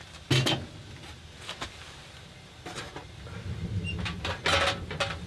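Metal clanks and knocks from a small sheet-metal wood stove as its firebox door is opened to add a log, with a loud clank just after the start, lighter clicks and rustling through the middle, and another loud knock near the end.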